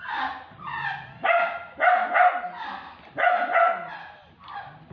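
A dog barking off camera in a steady run of barks, about two a second, getting weaker near the end.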